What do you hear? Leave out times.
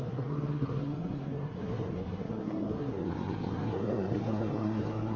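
Honda CB150R single-cylinder engine running under way, its pitch rising as it revs up and falling as it eases off, several times over, with wind and road noise.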